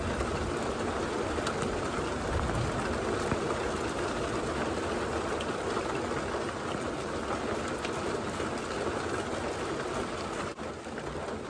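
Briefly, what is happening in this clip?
Heavy thunderstorm rain falling steadily, with a few faint clicks over it.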